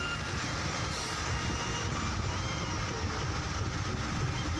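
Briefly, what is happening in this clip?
A vehicle on the move, probably a motorcycle on a ride: loud, steady engine and road noise.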